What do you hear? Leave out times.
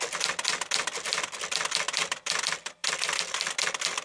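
Manual typewriter keys striking in quick, irregular runs with short pauses.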